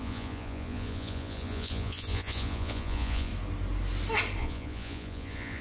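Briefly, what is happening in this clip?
A tabby cat pouncing on and wrestling a feathered toy mouse on a string across a tiled floor.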